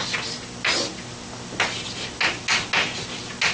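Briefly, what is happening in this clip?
Chalk writing on a blackboard.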